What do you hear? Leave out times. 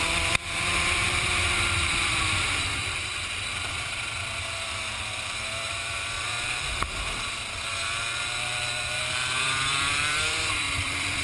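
ROK two-stroke kart engine on track.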